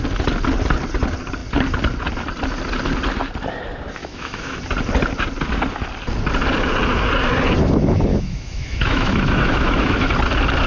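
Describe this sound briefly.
Mountain bike running fast down a dirt trail, heard through a GoPro: a steady rumble of tyres and rattling bike with wind on the microphone.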